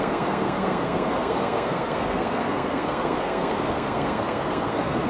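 Steady rushing noise of an open aerial tram gondola moving through the forest, with a faint low hum briefly about a second in.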